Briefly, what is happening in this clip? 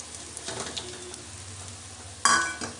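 Coarsely ground urad dal and spice paste frying in hot oil in a kadhai: a steady sizzle with light crackles.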